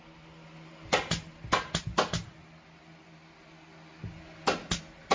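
Pneumatic upholstery staple gun firing staples through vinyl headliner: about ten sharp shots in two quick bursts, one starting about a second in and another near the end, over a steady low hum.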